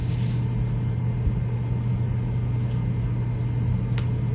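Steady low hum with a faint hiss of room tone, and a few faint light clicks of the vinyl stencil sheet and transfer paper being handled, the clearest about four seconds in.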